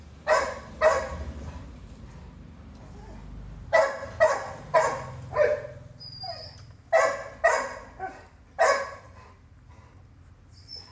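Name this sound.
dog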